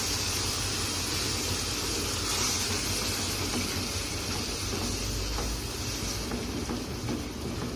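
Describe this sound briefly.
Onion-tomato masala with fresh cashew paste sizzling in a frying pan as it is stirred with a spatula: a steady hiss that slowly fades.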